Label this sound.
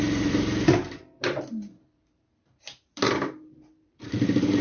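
sewing machine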